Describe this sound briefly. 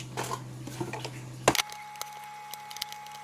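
Scattered clicks, taps and scrapes of a screwdriver and hands on the plastic housing of a solar LED street light as the screws of its back cover are taken out.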